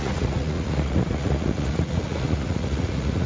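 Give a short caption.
John Deere tractor engine running at a steady speed while the tractor drives along a gravel road, under a constant rush of wind and road noise.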